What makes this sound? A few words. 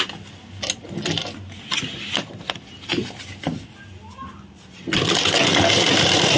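sewing machine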